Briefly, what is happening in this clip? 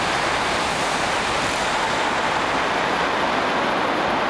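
Shinkansen bullet train passing straight through the station at speed.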